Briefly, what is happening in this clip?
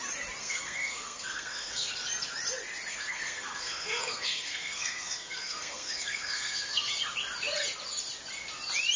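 Many caged white-rumped shamas (murai batu) singing against each other in a songbird contest: a dense, continuous chorus of overlapping whistles, trills and chirps.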